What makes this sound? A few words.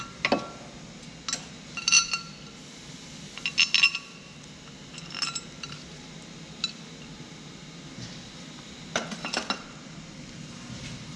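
hand tools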